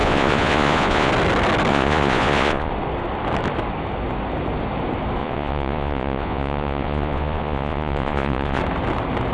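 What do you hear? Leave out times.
Loud, steady road and wind noise of a car driving through a concrete road tunnel, heard from inside the moving car.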